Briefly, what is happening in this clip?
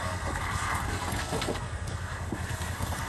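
Jeep Wrangler Rubicon crawling slowly over rock and loose stones. Its engine rumbles low and steady, the tyres crunch and scrabble on the rock, and stones knock now and then.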